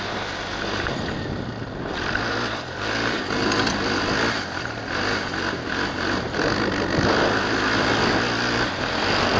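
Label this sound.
quad engine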